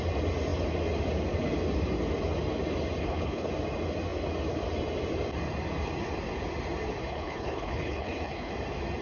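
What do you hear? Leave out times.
Freight train rolling past, its cars making a steady rumble and clatter of wheels on rail.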